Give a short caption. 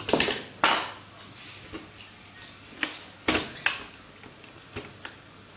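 Irregular clicks, knocks and clatter of hand tools and small plastic and metal parts being handled while a projector is taken apart.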